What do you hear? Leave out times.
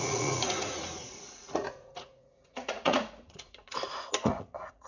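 Electric kitchen mixer running steadily.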